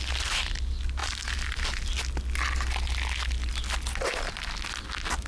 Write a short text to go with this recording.
quiet ambience, very hot summer afternoon, walking over white sand